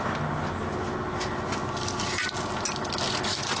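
Steady machinery noise with a faint hum, with a few light clicks and knocks in the second half.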